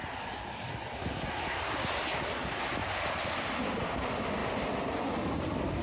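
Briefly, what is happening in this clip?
Boeing 737 jet airliner on final approach, landing gear down, passing low overhead.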